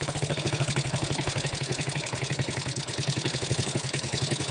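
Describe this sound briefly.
Honda Super Cub 90's single-cylinder four-stroke engine idling through a JUN International aftermarket chrome muffler.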